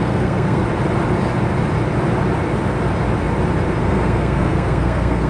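Metal lathe running steadily at 355 RPM with the carriage on power feed, the turning tool taking a cut along the bar: an even machine hum and cutting noise.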